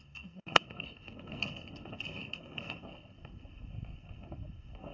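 A sharp click about a second in, then irregular rustling and knocking of an iceboat being rigged as its sail goes up.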